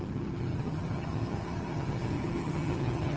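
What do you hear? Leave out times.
2011 Bryant Evolution two-stage 5-ton heat pump outdoor unit running in cooling mode: a steady low hum with the condenser fan's air noise, growing gradually louder.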